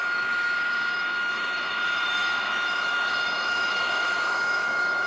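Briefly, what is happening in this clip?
AV-8B Harrier II's Rolls-Royce Pegasus turbofan running at taxi power.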